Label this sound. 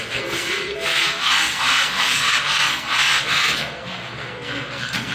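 scraping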